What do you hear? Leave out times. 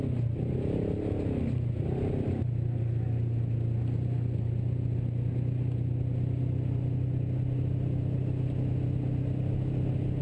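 Turbocharged Polaris RZR side-by-side engine under way.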